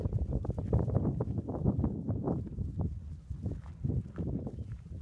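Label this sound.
footsteps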